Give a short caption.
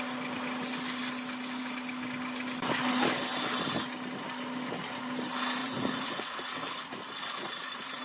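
Wood lathe running with a steady hum while a hand-held gouge cuts a spinning epoxy-resin and bamboo-root blank: a rough scraping hiss peppered with small ticks.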